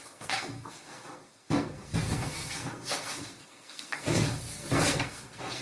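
Front-loading washing machine being shoved and rocked across a floor by hand, bumping and scraping in four or five short heavy shoves with brief pauses between.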